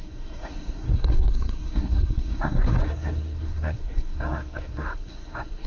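Low, steady rumble of a car heard from inside the cabin, swelling louder about a second in and again around three seconds, with indistinct voice sounds over it.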